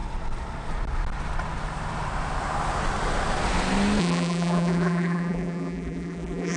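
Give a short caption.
Chevrolet Silverado pickup driving on a city street, heard from inside the cab.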